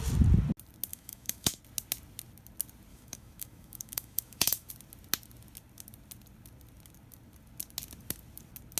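Wind rumble on the microphone at the shore, cut off abruptly less than half a second in. Then a wood fire crackles in a metal fire pit, with irregular sharp pops and snaps.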